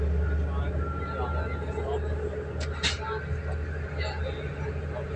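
Passenger train running, heard from inside the carriage: a steady low rumble, with a short sharp noise about three seconds in.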